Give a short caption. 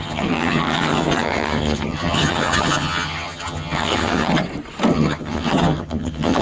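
Water sloshing and slapping against a jet ski's hull, with wind on the microphone and scattered knocks from handling a rod and reel while a hooked fish is played.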